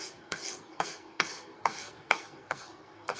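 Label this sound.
colouring on paper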